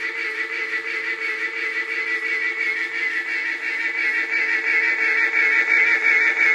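Edison Standard Phonograph playing a cylinder record through its horn: a long, steady, wavering held note that grows a little louder toward the end.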